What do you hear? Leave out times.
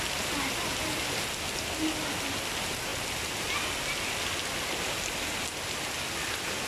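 Heavy rain falling steadily, splashing on standing water on a road and on tree and banana leaves.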